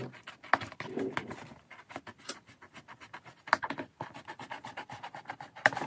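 Scissors cutting through a sheet of white magnetic foil: an irregular string of small clicks and scrapes, then a denser rustle and crackle of the stiff sheet near the end as the cut piece is pulled apart.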